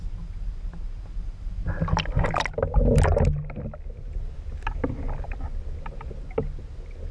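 Water sloshing and splashing around a camera as it is dunked below the river surface, loudest in a burst about one and a half to three seconds in. After that the sound turns muffled and underwater, a low rumble with scattered faint clicks.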